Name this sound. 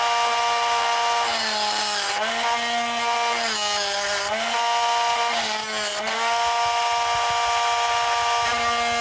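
grinder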